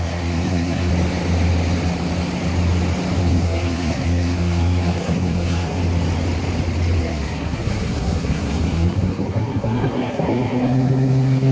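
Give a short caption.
Motorboat engine running steadily.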